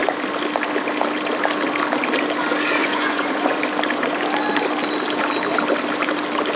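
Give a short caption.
A small drinking fountain's jet of water splashing into its stone basin.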